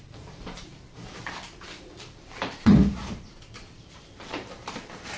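Shopping items being handled and put down, with faint rustles and knocks and one sharp thump about two and a half seconds in.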